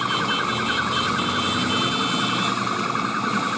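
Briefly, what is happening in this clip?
Police siren sounding a fast, pulsing warble, with two short runs of higher beeps over it.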